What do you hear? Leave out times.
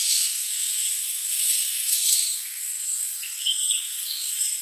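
Forest ambience.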